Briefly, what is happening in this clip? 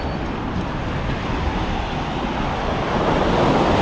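Small waves washing onto a sandy beach.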